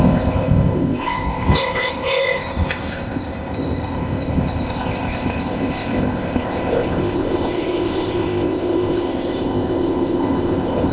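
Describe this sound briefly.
RTS city bus heard from inside the cabin while riding: steady engine and road rumble with a humming drone.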